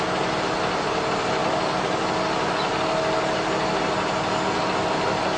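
Steady hiss with a low, even hum, like a vehicle engine idling.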